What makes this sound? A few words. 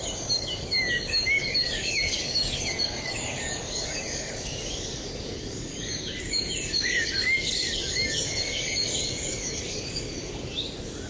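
birds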